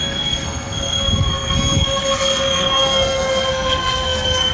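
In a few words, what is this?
jet airliner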